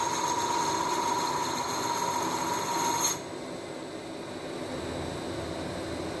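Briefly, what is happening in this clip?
CNC lathe turning a workpiece, the tool cutting with a steady whine and scraping.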